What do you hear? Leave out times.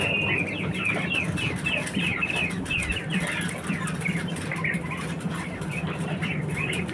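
Caged Japanese quail hens calling: a fast run of short, high chirps.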